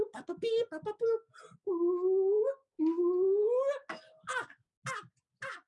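A man vocalizing to his own dance: a quick run of short sung syllables, then two long held notes, the second rising at its end, then a few short vocal bursts.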